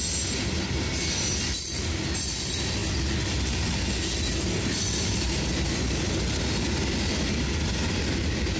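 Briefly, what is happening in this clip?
Freight train tank cars and covered hopper cars rolling past close by, a loud, steady rumble and rattle of steel wheels on rail.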